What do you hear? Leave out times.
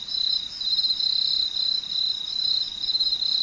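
Crickets chirping in a steady chorus: a continuous high-pitched pulsing trill from more than one singer.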